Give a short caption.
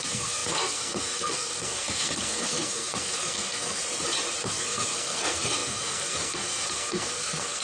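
Onions and ginger-garlic paste sizzling in hot oil in an aluminium pressure cooker, stirred with a steel slotted spoon that scrapes and ticks against the pot.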